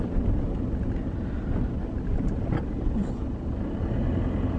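Steady low rumble of engine and road noise inside a moving car's cabin, with a few faint clicks.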